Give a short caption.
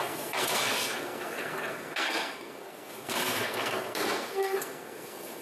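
Baking dish being taken out of an oven.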